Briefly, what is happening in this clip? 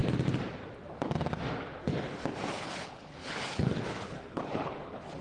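Fireworks display.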